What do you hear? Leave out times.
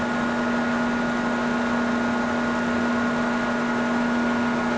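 Cincinnati Milacron 220-8 centerless grinder running its automatic infeed cycle: a steady hum with a thinner, higher steady whine. Scattered sharp clicks and clanks come as the magazine infeed pushes parts in, the slide feeds and retracts, and finished parts drop onto the conveyor.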